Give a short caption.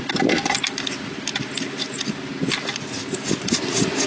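Light metallic clicks and rubbing of a spark plug socket and hand tools being worked in the spark plug well of an Opel Astra F 1.4 engine, as a spark plug is fitted or removed by hand; the clicks come irregularly.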